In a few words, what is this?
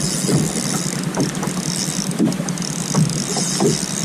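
water lapping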